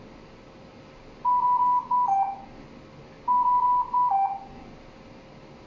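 Dräger Infinity C500 ventilator alarm sounding twice, about two seconds apart. Each time it gives a quick run of high beeps that steps down to a lower tone. It signals the active low minute-volume ('VM bajo') alarm.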